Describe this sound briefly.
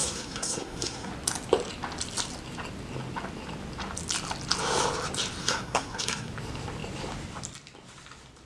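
Close-miked slurping and chewing of spicy fried noodles.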